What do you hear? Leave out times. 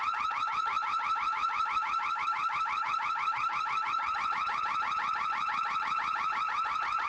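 Amseco SSX-52B security alarm siren sounding a loud, steady, fast warble without a break.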